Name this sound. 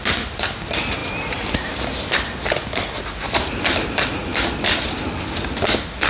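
playing cards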